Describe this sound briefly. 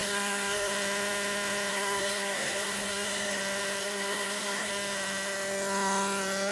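Small high-speed power tool motor running with a steady whine.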